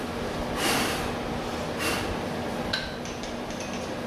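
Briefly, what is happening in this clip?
Metal lathe running with a steady hum while a boring bar cuts inside the bore of a metal workpiece, with metal chips clinking and ticking at irregular moments.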